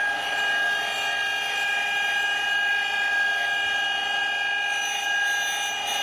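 Surface grinder wheel grinding the steel tip of a lathe live center, sparks flying: a steady high-pitched whine from the grinder with a hiss of the wheel on the steel.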